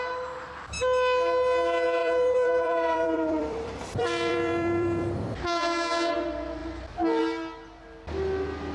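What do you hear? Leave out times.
New Zealand diesel locomotive air horns sounding a dozen or so blasts, some long and some short, each a chord of several notes sounding together.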